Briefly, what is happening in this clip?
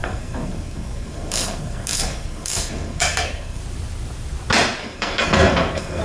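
Torque wrench tightening bolts to a set torque.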